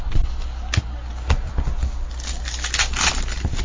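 Trading cards flicked and shuffled by hand, with a few sharp card snaps, then a foil card-pack wrapper crinkling loudly a little under three seconds in.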